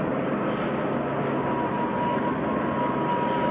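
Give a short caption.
A loud, steady rumbling drone of dense noise over a low hum, in the manner of an industrial ambient film soundtrack.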